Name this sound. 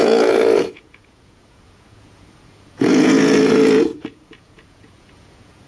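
burp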